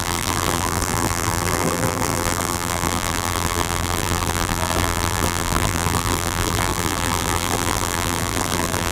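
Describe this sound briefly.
Tiered park fountain running steadily: water jetting up and splashing down off the rim of the bowl into the basin, a constant rain-like rush with a low, uneven rumble underneath.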